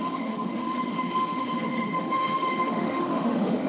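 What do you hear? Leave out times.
Kalka–Shimla narrow-gauge toy train running, its wheels squealing with a steady high-pitched tone over the rumble of the wheels on the rails. The squeal drops out briefly a couple of times.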